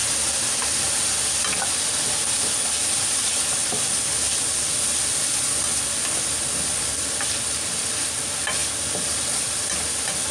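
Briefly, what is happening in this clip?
Ground beef and sliced onion sizzling in a frying pan as they are stirred, a steady frying hiss. Scattered sharp clicks of the spatula against the pan.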